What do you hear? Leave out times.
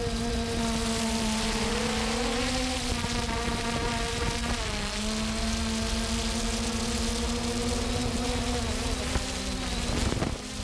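3DR Solo quadcopter's motors and propellers whining steadily, picked up close by the camera mounted on the drone, as a stack of tones that waver slightly in pitch.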